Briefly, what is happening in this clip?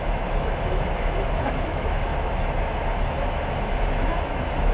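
Passenger train running, heard from inside the carriage: a steady rumble of wheels on rails, with a faint steady hum and a few slightly louder knocks.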